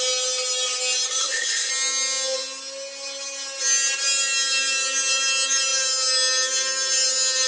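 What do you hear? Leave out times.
Black+Decker RT18KA rotary tool running a small cutoff wheel through the metal side of a tin can: a steady high motor whine with a gritty, hissing screech of the cut.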